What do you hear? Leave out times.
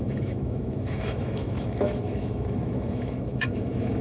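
Three brief metallic clicks and knocks as a suspension bolt is worked into line on a control-arm mount, over a steady low hum.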